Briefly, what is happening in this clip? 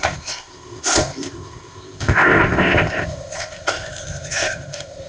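Scattered light clicks and knocks of plastic bottles and a plastic container being handled beside a sink.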